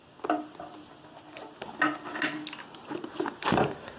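A taped block of lithium pouch cells being pushed down into a metal battery case: a string of scrapes and knocks with brief squeaks, ending in a solid thump about three and a half seconds in as it seats.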